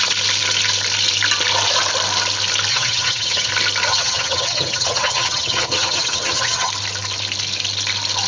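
Boiled eggs frying in hot mustard oil: a steady sizzle full of small crackling pops, easing off a little toward the end.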